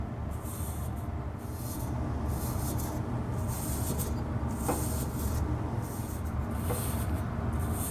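Stiff-bristled hand brush scrubbing dust and lint off the fins of a refrigerated merchandiser's condenser coil: faint scratchy rubbing in repeated strokes, about one or two a second.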